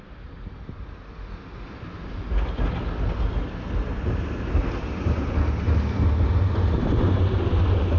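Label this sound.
snowplow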